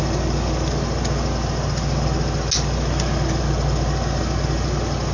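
A few faint ticks and one sharp click about two and a half seconds in: a pin stack being shaken out of a brass lock plug and set down on a plastic pin tray. A steady low hum runs underneath.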